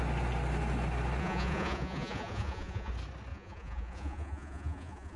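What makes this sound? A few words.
backhoe loader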